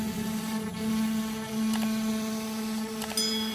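CNC router spindle running with a steady hum as its bit carves a relief pattern into an MDF panel. A few sharp clicks sound over it, the last followed by a brief high ding near the end.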